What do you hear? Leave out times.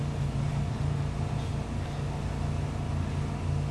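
Steady low electric motor hum at an even level, with a few faint clicks of small metal parts being handled.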